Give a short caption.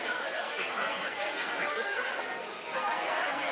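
Overlapping chatter of many people talking at once around dining tables, with no single voice standing out.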